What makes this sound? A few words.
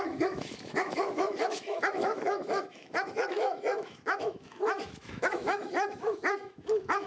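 dog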